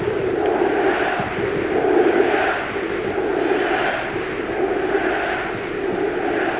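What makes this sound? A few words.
crowd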